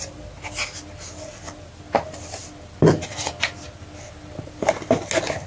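Hard plastic steam cleaner housing parts being handled and fitted together: scattered light clicks and knocks, the loudest about three seconds in, then a run of small clicks near the end.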